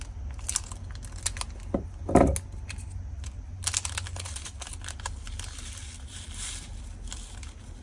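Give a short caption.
Small plastic bags of diamond-painting drills crinkling and being torn open, mixed with clicks of small clear plastic bead bottles and their caps being handled.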